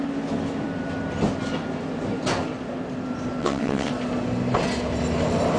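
Tram running along the track, heard on board: the wheels clack over rail joints about once a second over a steady hum. Near the end a motor whine starts rising in pitch as the tram picks up speed.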